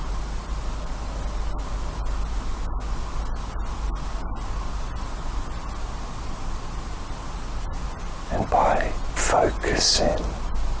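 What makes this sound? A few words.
whisper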